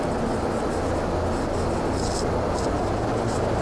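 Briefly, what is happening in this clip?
Ambience of a quiet railway station platform: a steady, even hiss with faint scattered clicks.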